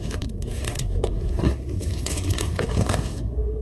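Irregular crackling and sharp clicks from a wooden stingless-bee hive box being handled, its sticky propolis seal being worked open.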